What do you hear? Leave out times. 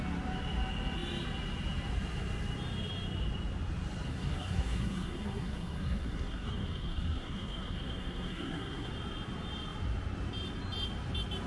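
Busy city road traffic: a steady rumble of engines and tyres, with vehicle horns honking again and again throughout.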